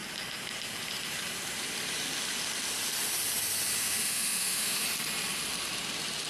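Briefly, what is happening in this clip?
N scale model freight train running along the layout's track.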